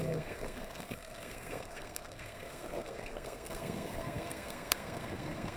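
Water trickling steadily, with a single sharp click about five seconds in.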